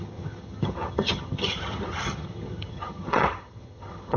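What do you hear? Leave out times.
A utensil stirring and scraping flour-coated raw chicken pieces in a glass mixing bowl, with scattered clinks against the glass.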